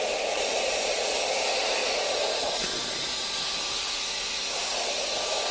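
Shop dust extractor running, air rushing through its hose as the nozzle is run along a routed cut to suck up wood chips; a steady hiss that eases slightly about two and a half seconds in.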